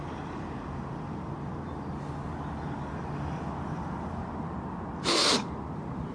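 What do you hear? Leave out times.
Steady outdoor background noise while walking.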